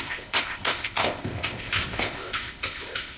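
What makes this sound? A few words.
walking toy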